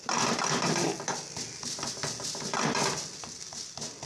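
Metal spoon scraping and tapping against a frying pan as it presses down a folded crepioca, with a faint sizzle of frying underneath. The loudest scrapes come just after the start and again near three seconds.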